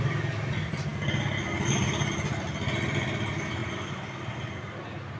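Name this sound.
vehicle engine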